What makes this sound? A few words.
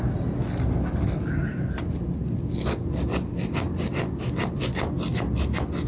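knife cutting pie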